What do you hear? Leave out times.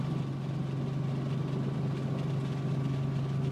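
Helicopter engine and rotor running steadily on the ground after landing, heard from inside the cabin: an even low drone with fainter steady higher tones above it.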